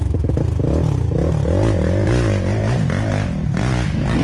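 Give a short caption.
Off-road dirt bike engines running and revving up and down in low gear over rough ground, with scattered clattering and scraping.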